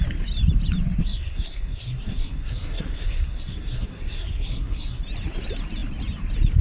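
Many small birds chirping in quick, overlapping short calls, over a low rumble.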